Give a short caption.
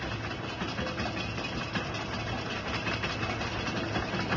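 Komatsu PC220 hydraulic excavator's diesel engine running steadily, a low even hum with a faint clatter over it.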